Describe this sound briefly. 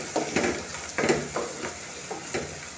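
Wooden spatula scraping and knocking against an aluminium pan while onions, chillies and okra are stirred, with frying sizzle underneath.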